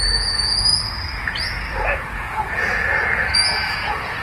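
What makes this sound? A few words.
sheep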